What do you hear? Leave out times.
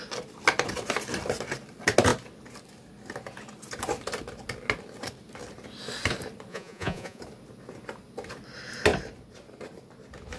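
Fingers picking and scratching at packing tape on a cardboard toy box, with irregular small clicks, scrapes and crinkles of the packaging.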